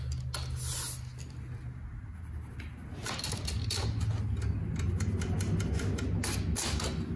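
Scattered light clicks and taps from a tape measure and pencil being handled on a plywood sheet, over a low steady hum.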